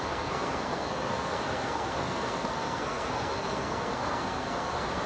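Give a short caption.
Steady machinery noise in a machine shop: an even rumble and hiss with a faint high whine running through it.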